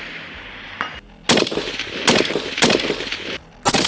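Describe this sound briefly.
Bolt-action precision rifle firing a string of shots in fairly quick succession, each crack trailing off in a long rolling echo.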